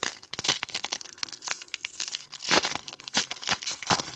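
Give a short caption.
Foil trading-card pack wrapper being torn open and crinkled by hand.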